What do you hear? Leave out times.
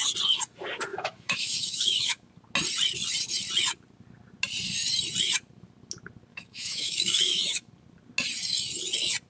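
A VG10 steel kitchen knife blade being stroked by hand across a wet whetstone, sharpening one side of the edge.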